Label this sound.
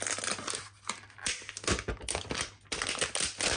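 plastic film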